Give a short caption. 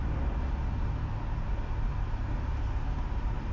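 Steady low rumble of a car engine idling, heard from inside the cabin.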